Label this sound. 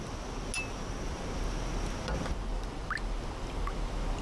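glassware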